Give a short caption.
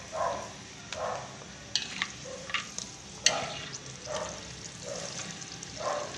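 Sugar-marinated green banana slices deep-frying in oil in a wok: a light sizzle with frequent short pops and crackles.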